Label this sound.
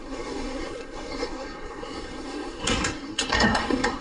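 air tool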